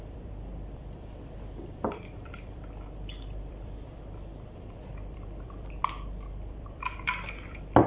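Scattered clinks and taps of ceramic dishes during a meal eaten by hand from a plate, with a ceramic mug in use: a few single clicks, then the loudest pair of knocks near the end.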